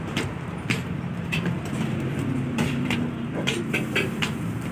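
Flat metal spatula striking a large flat metal griddle while parathas are chopped and turned on it: about nine sharp, irregular clacks over a steady low background din.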